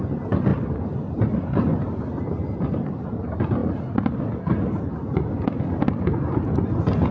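Fireworks display going off in a rapid, unbroken run of bangs and crackles over a steady low rumble.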